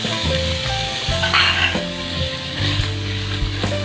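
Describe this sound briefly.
Hot oil sizzling in a ceramic-coated wok as shredded boiled chicken is tipped in and stir-fried with sliced red chilies, shallots and garlic. A slotted spatula scrapes and taps against the pan as it stirs.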